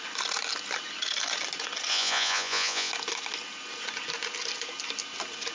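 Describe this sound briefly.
Scissors cutting thin cardboard while the cardboard is bent, folded and handled: irregular bunches of snips, crackles and scrapes with short pauses between.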